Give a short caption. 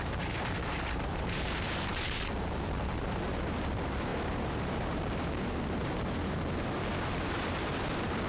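Go-kart engine running under load, recorded on the kart itself, loud and overloaded, with wind rushing over the microphone.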